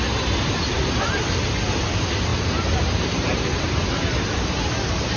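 Steady low rumble of city traffic, with faint voices of people nearby.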